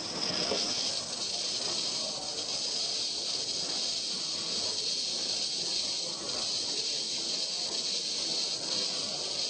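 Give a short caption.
Steady high-pitched hiss from a robotic milking unit's vacuum system while its teat cups are attached and milking a cow.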